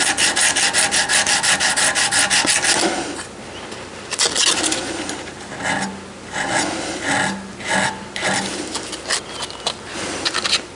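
Short, quick strokes of 240-grit emery paper wrapped around a small file, rubbing across the flat metal of a revolver's trigger guard to level out small ripples. There is a fast run of about five strokes a second at first, then a few scattered strokes, and another quick run near the end.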